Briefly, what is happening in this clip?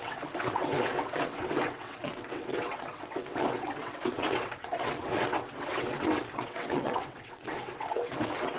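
Dark clothes being agitated by hand in a five-gallon plastic bucket of hot soapy water: irregular sloshing and splashing that rises and falls.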